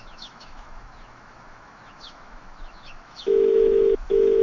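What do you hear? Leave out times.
Scattered faint bird chirps over a low outdoor rumble.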